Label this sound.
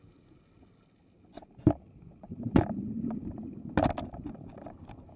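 scuba bubbles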